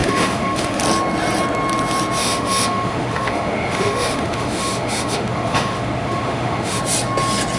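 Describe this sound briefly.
Handling noise from a display case's black light-base panel being turned over and felt for its power switch: scattered small knocks and rustles against plastic wrap.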